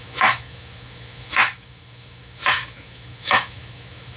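Kitchen knife cutting through eggplant and striking a wooden cutting board: four sharp knocks about a second apart.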